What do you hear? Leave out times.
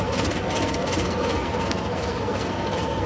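Heritage diesel locomotive idling at the head of the train, a steady engine drone with a faint held whine over it.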